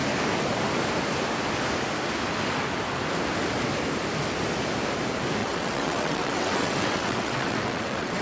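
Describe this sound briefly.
Lake Superior waves breaking and washing over a flat rocky shore: a steady rush of surf that swells and eases.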